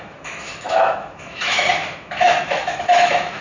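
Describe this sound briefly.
Blue-and-gold macaw squawking and calling over and over in loud, uneven bursts.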